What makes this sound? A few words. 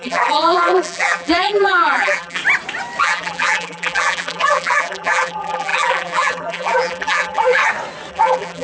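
dog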